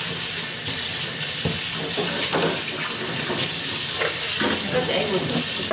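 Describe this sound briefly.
Noodles sizzling in a wok over a gas burner while a spatula stirs and scrapes them, with scattered clacks of the spatula against the pan over a steady hiss of frying.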